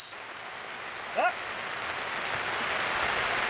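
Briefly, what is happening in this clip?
A dog-training whistle is blown in three steady, high, long blasts.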